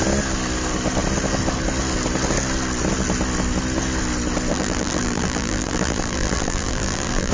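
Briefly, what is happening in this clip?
Trials motorcycle engine running under the rider.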